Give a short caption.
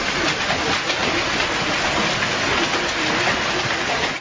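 Heavy hail pelting down on an above-ground pool and the lawn around it: a dense, steady clatter of countless hailstones striking water and ground.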